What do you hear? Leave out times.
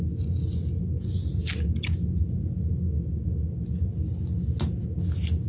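A trading card pack wrapper being torn open.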